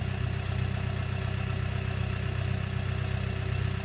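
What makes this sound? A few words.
tractor engine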